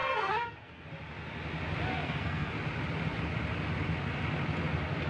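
A bus telolet horn plays a warbling tune, its pitch swinging up and down, and cuts off under half a second in. After that, the coach's engine runs with a steady low rumble as it passes close by.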